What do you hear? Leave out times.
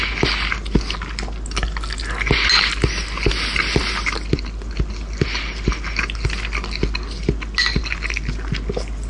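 A person eating scrambled eggs topped with sliced truffle from a ceramic bowl with chopsticks.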